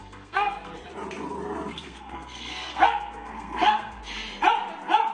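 Small dog barking excitedly in short, sharp yaps while it jumps up at a person: one bark about half a second in, then five more over the last two and a half seconds, several in quick succession.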